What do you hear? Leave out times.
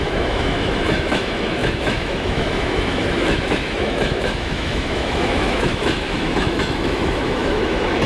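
Russian passenger coaches of a locomotive-hauled train rolling past at close range, their wheels clattering over rail joints with many sharp, irregular clicks over a steady rumble.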